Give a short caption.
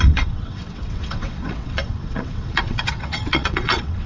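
Large metal wrench clicking and clinking as it is worked on the fan clutch's nut, threading the fan back onto the water pump hub. Scattered light clicks and knocks over a low steady background rumble.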